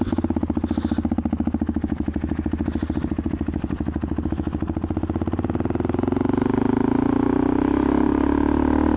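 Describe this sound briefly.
KTM Duke 390's single-cylinder engine with an aftermarket exhaust, heard from the saddle as it runs at low speed in low gear.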